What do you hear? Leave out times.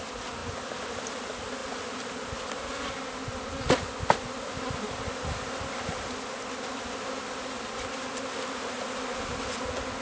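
Steady buzzing hum of a mass of honeybees from a freshly opened package being installed into a hive.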